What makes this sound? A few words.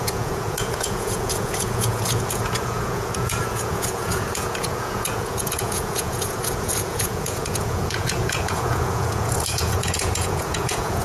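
screwdriver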